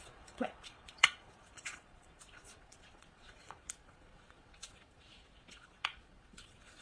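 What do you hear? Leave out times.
A person eating sauce-braised soft-shelled turtle by hand: scattered wet mouth clicks, smacks and chewing.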